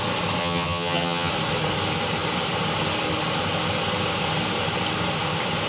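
Garlic and breadcrumbs stirred with a wooden spatula in a stainless steel wok, over a steady hiss and hum of kitchen noise, with a faint tap about half a second in.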